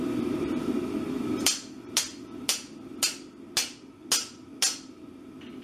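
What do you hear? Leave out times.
Hand hammer striking hot steel on an anvil.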